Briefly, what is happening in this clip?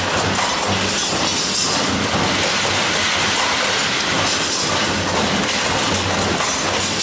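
G Star 12 SE automatic stirrup bending machine running, feeding and bending wire into stirrups: a steady mechanical noise with a low, regular pulsing.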